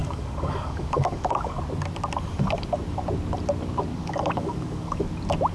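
Lake water splashing and sloshing against the boat's side as a muskie is held in the water and released, with many small irregular clicks and knocks over a steady low hum.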